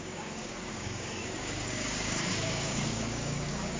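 A motor vehicle passing close by, its engine hum and road noise building through the middle and easing near the end, over the murmur of voices on the street.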